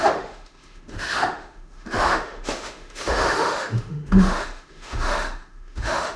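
Steel pool trowel scraping across a wet plaster skim coat on a wall, seven sweeping strokes about one a second.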